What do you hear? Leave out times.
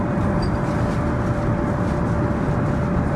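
Steady cabin noise of an Airbus A380 in flight: an even, low rush of engines and airflow.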